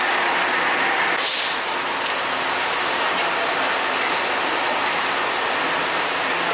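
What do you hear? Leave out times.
Trains at a covered station platform: a steady hum of running train equipment.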